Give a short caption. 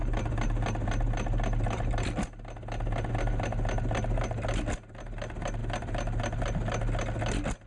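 Lauson single-cylinder hit-and-miss gas engine running and belt-driving a wooden-tub ice cream freezer. It is a fast, steady mechanical clatter over a low hum.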